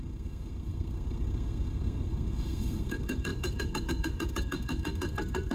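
Cayenne pepper being shaken out of a plastic spice shaker into a metal coffee tumbler. The shaker gives a quick run of clicking rattles, about eight a second, that starts about three seconds in and lasts about three seconds.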